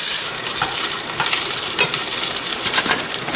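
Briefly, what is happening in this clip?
Dumplings sizzling in oil in a ceramic-coated frying pan, with sharp clicks and taps of tongs against the pan as they are laid in and flipped.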